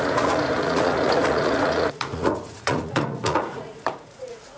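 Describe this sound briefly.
Electric rice-flour mill running, grinding soaked rice into flour.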